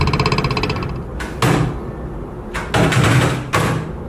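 A dog's paws clattering on a computer keyboard: a fast run of clicks for about a second, then several separate louder clacks.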